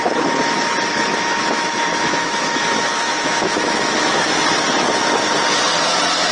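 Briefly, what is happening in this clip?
A Caterpillar 740B articulated dump truck's diesel engine running.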